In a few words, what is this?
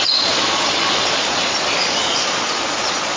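bird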